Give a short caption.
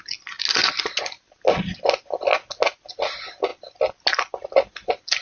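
A person chewing fried puri bread, a quick run of short sharp clicks and small crunches from the mouth.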